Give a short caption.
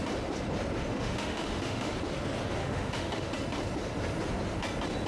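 Freight train passing at close range, its wagon wheels clattering and clicking over the rail joints.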